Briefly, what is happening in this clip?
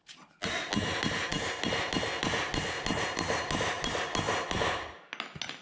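Repeated hammer blows on metal, driving a seized universal-joint bearing cap out of a Volvo 940 driveshaft yoke. The first blows come irregularly.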